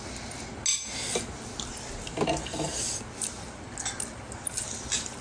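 Cutlery clinks against a bowl while someone eats. There is one sharp clink about a second in, then a few fainter clinks.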